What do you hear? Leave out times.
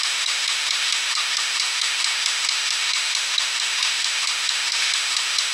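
Mechanical wind-up kitchen timer running down.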